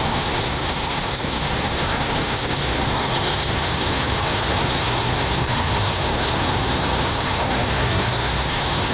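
Small decorative tabletop water fountain running: water spilling steadily from the top tier and trickling and splashing into the basin, over a low steady hum.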